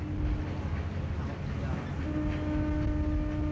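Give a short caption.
Ship's horn sounding two long, steady blasts.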